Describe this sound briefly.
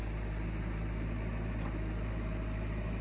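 JCB backhoe loader's diesel engine running steadily under hydraulic load as the bucket digs and swings, with three sharp knocks spread through.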